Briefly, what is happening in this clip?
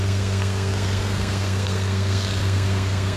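A boat engine drones steadily offshore.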